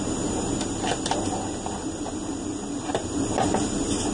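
A few faint clicks and taps of small hard plastic and metal parts as a shaft is fitted into the rear suspension of a 1/10 RC buggy. One sharper click comes about three and a half seconds in.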